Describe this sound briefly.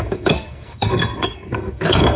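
Rusty steel hand tools, wrenches and pliers, clunking and clinking against each other and a plastic tub as they are shifted around in a soaking bath. Irregular clusters of knocks, with short pauses between handfuls.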